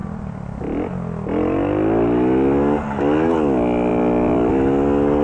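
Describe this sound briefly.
Small four-stroke moped engine pulled hard under throttle.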